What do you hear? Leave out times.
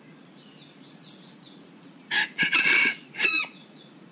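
Junglefowl roosters crowing.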